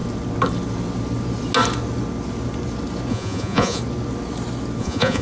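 A wooden spoon stirs rose petals and water in a stainless steel saucepan, knocking against the pot four times; the second knock is the loudest.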